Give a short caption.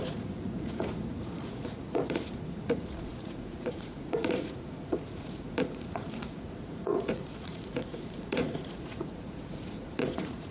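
Wooden spoon stirring and folding mashed potatoes in a glass bowl.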